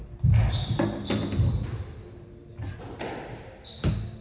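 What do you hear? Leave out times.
Squash balls smacking off rackets and court walls, a string of sharp irregular impacts echoing around a large hall.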